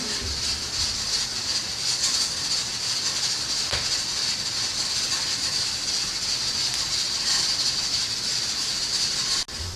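Steady high hiss, with one sharp click about three and a half seconds in.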